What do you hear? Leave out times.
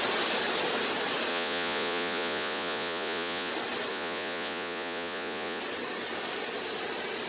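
Crawler rice combine harvester running steadily as it cuts rice.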